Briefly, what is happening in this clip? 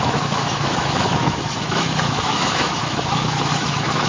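Motorcycle engine running as the bike rides along a rough dirt track.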